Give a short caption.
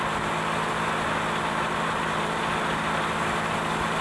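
GM 3800 Series II V6 engine idling steadily, heard from beneath the car beside the Getrag 282 transaxle and exhaust.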